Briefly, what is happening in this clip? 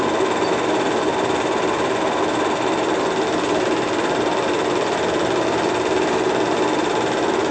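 8mm movie projector running: a steady mechanical whirring clatter with a thin high whine, unchanging from start to finish.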